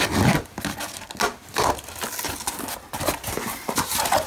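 Cardboard shipping box being opened by hand: the flaps are pulled apart with a series of sharp rips and crackles of cardboard and tape, the loudest right at the start and twice more a little under two seconds in.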